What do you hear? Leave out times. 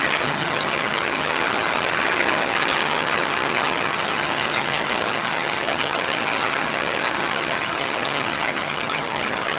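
Heavy rain falling steadily: an even hiss with a few sharper drop ticks scattered through it.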